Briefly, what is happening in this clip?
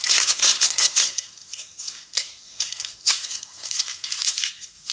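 A small sachet of baking powder being handled and shaken out over a bowl.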